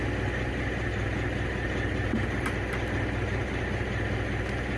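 Oshkosh deice truck's engine idling steadily. A single short knock a little over two seconds in.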